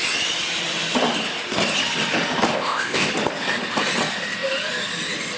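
Two R/C monster trucks launching at full throttle: the high whine of their electric motors and drivetrains, wavering up and down with tyre noise, starts suddenly. Several sharp knocks come as the trucks hit the launch ramps and land.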